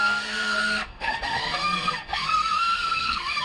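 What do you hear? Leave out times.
Rotary power tool running with a steady high whine.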